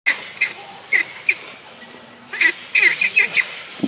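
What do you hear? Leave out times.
Macaques calling: a run of short, high-pitched calls in quick, irregular bunches, sometimes several close together.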